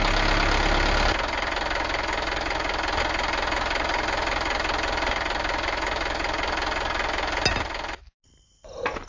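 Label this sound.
engine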